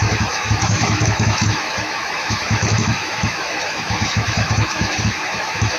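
Computer keyboard keys tapped softly in short irregular runs, typical of nudging a layer into place with the arrow keys.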